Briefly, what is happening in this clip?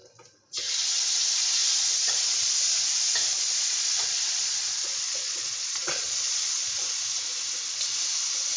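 Metal spatula clicking and scraping in a wok with a little oil.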